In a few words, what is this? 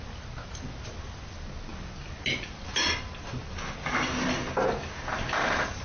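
cutlery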